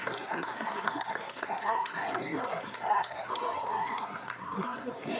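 Crowd chatter at a football game: many overlapping voices in the stands and on the sideline, none of them close, with a few brief raised calls.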